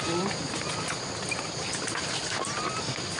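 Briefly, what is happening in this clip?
A steady, high-pitched insect chorus drones on, with scattered sharp clicks and a few short, faint chirping calls over it.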